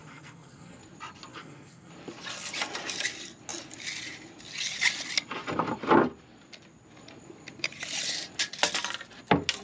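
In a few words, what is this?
circular saw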